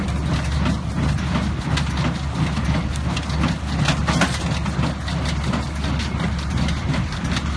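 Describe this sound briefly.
Tractor engine running steadily while pulling a small square baler through straw, with the baler's clatter and a few sharp knocks.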